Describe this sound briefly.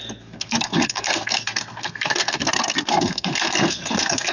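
Steel scissors snipping at a clear plastic blister tray and its ties, the plastic crackling and clicking in a quick, irregular run of sharp clicks.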